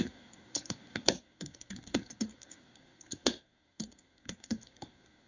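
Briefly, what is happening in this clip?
Computer keyboard being typed on: irregular runs of sharp keystrokes.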